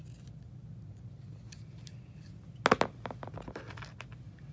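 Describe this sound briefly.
Small metal lighter parts handled.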